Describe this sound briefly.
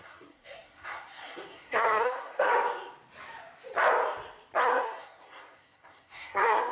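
Dog barking, about seven loud barks, mostly in pairs, with short gaps between them.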